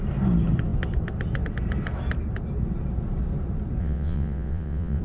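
Steady low road and engine rumble inside a moving vehicle's cabin. About half a second in comes a quick run of about a dozen light clicks, lasting around a second and a half.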